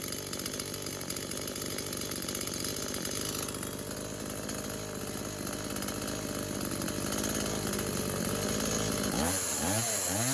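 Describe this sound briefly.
Stihl MS170 two-stroke chainsaw running on the bench after its damaged piston and cylinder were replaced. It idles steadily between sharp blips of the throttle, which come in clusters of two to four and sweep quickly up and back down.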